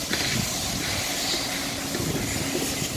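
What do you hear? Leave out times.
Greater Anglia Class 755 bi-mode multiple unit pulling away from the platform, its running noise building as it rolls past.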